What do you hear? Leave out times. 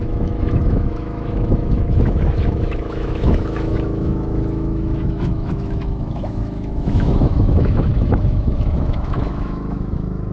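A boat engine running steadily, with wind and water noise.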